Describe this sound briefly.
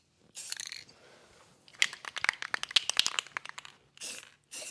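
Aerosol spray-paint can hissing in five short bursts.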